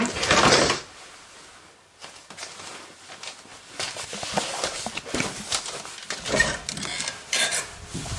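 Handling noise: a loud rustle in the first second, a short lull, then irregular light knocks and taps as things are moved about.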